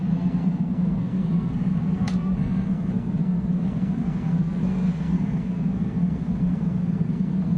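A steady low mechanical drone, as of a motor or engine running without change. One sharp click comes about two seconds in.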